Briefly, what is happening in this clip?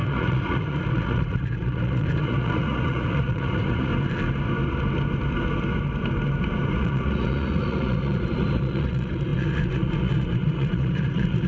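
Steady loud wind rush over the microphone of a handlebar-mounted GoPro on a road racing bike moving at speed, with a low hum, mixed with the bike's rolling noise on the asphalt.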